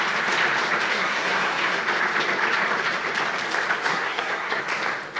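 Audience applauding: many hands clapping steadily, dying away near the end.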